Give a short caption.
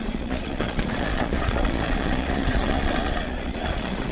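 Mountain bike rolling fast down a dirt trail.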